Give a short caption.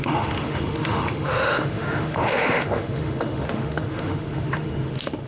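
Close-miked eating sounds: wet chewing and lip smacks of rice mashed with bhorta, and squishing as fingers knead rice on a china plate, with several longer wet bursts. A steady low hum runs underneath.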